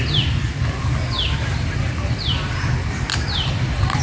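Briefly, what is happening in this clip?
A bird calling in the background.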